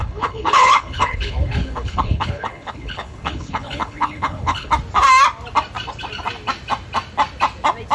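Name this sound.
chicken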